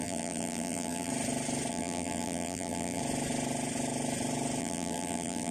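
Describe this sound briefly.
An engine running steadily at one constant speed: an even, unbroken drone whose pitch does not change.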